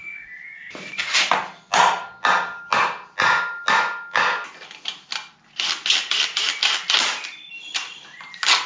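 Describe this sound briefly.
Cordless impact driver hammering on flywheel bolts in a run of short, sharp bursts with brief pauses between them.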